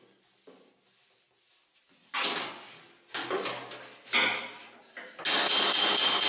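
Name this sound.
body slapper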